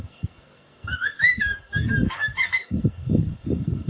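Cockatiel chattering in a run of short whistled chirps about a second in, lasting about two seconds, over low rumbling noise.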